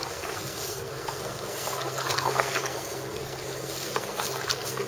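Double-bladed kayak paddle strokes, the blades dipping and splashing in calm lake water at an unhurried, irregular rhythm.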